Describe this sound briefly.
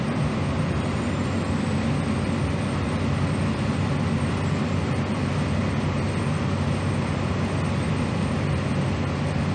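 Interior of a 2001 Gillig Phantom transit bus cruising at highway speed: its Cummins ISM diesel engine and Allison B400R transmission running steadily under a deep hum, with constant road and tyre noise.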